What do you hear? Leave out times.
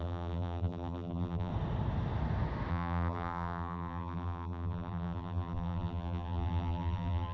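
Airliner jet engines running on the airfield.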